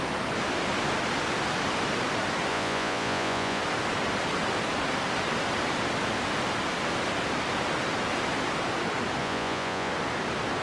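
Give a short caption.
Rushing white-water river rapids, a steady, unbroken roar of water.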